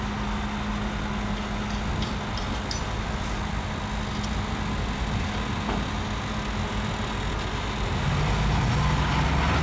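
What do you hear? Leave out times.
Heavy diesel earthmoving machinery working.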